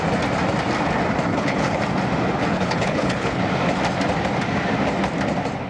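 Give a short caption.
Passing passenger coaches rolling by, a steady rush of wheel noise with fine clatter from the rails.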